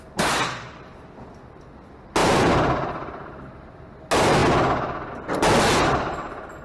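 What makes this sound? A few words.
pistol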